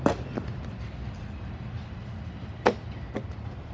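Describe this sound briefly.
Norfolk Southern double-stack intermodal freight train rolling past with a steady low rumble.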